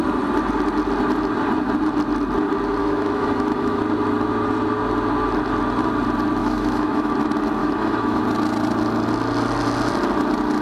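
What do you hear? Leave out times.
Datsun 510 race car's four-cylinder engine running hard at racing speed, heard from inside the stripped cabin, its pitch stepping up and down several times as the driver works through the gears and throttle.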